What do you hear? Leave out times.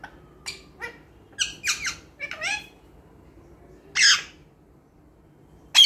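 Rose-ringed parakeet giving short, shrill squawks and chirps in irregular bursts.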